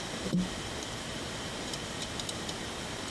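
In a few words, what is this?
background noise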